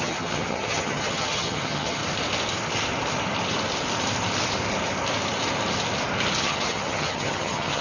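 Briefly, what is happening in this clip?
Steady rain falling: an even hiss of rain with many small individual drop hits.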